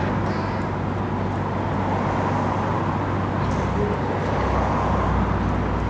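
Fairground teacup ride running: a steady mechanical hum and rumble that holds at an even level.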